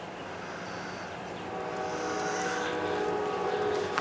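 Distant Norfolk Southern diesel locomotive air horn sounding a held chord of several notes, coming in faintly about halfway through and growing louder as the train approaches, over a low rumble.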